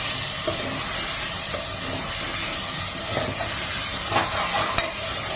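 Diced potatoes and tomatoes with spices sizzling steadily in hot oil in a metal pot, while a spatula stirs and scrapes through them, with a few light knocks against the pot.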